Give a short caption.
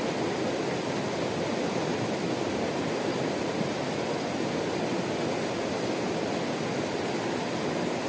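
Shallow mountain river rushing steadily over rocks and boulders.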